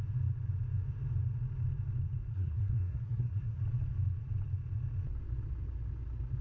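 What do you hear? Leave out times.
Car driving along a gravel road: a loud, steady low rumble of tyre and road noise.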